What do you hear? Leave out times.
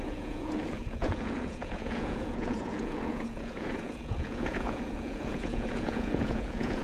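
Mountain bike rolling down a dirt singletrack: tyres rumbling over packed dirt and roots, with the bike rattling and knocking over bumps.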